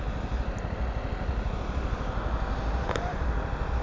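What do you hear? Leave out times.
Honda CB125R's single-cylinder engine running on the move under a constant, heavy wind rumble on the microphone.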